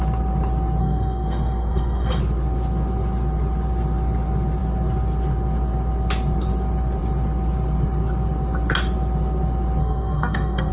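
Steady low kitchen hum with a faint constant tone, under a few light clicks and taps from hands handling biscuit dough, paper towel and a plate. The sharpest click comes about three-quarters of the way in.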